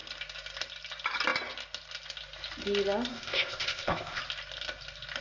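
Mustard seeds, fenugreek seeds and chillies sizzling in hot mustard oil in an aluminium pressure cooker, with quick sharp crackles of seeds popping throughout.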